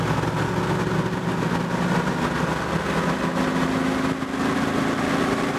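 Car engine at full throttle against a chassis dyno's load, which lets it pull only slowly from about 30-odd to the mid-40s mph; its pitch rises gradually as the speed climbs. Heard from inside the car's cabin.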